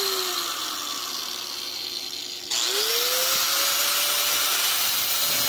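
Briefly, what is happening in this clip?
Cordless drill run in short bursts, boring into a steel bar.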